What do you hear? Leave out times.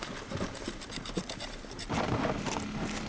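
Knife blade scraping and clicking against a wooden stump chopping block as a fish is cut on it, a quick run of small sharp clicks and scrapes.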